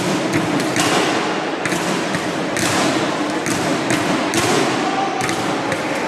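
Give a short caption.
Badminton rackets striking shuttlecocks in a large, echoing hall.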